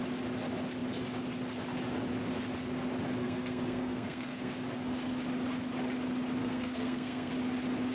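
Recycling-plant optical sorter and conveyor running, a steady machine hum under many short hissing blasts of compressed air from the sorter's jets blowing containers off the belt.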